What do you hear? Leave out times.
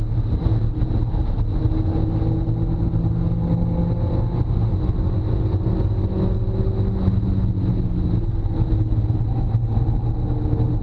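Mazda Miata's four-cylinder engine heard from inside the cabin at track speed, a steady loud drone over road and wind noise, its pitch dipping and climbing several times as the driver comes off and back onto the throttle.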